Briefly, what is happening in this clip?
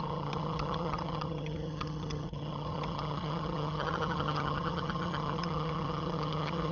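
Kawasaki Fury 125 motorcycle engine running steadily while it pushes through deep floodwater with its muffler submerged, held revved with the front brake on to keep exhaust pressure up so water cannot get into the engine through the exhaust.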